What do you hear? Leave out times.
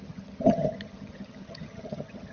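Underwater sound picked up by a submerged camera: a steady hum under muffled water noise, broken by scattered sharp clicks and knocks.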